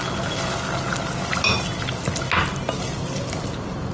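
Wooden spatula stirring sautéed vegetables and a cornflour slurry in a pot on the heat, with a steady sizzle. Two sharp knocks, a little under a second apart, come near the middle. The slurry is stirred in as it goes in so it thickens the gravy without lumps.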